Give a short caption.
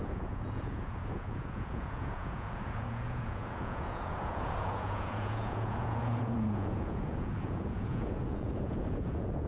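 Wind buffeting the microphone of a camera on a moving car, over a steady rumble of tyres on the road.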